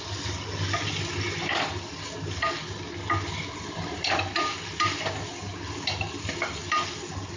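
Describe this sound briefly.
Spatula stirring chickpeas and boiled potato through thick masala in a non-stick pan, with frequent short scrapes and knocks against the pan over a low, steady frying sizzle.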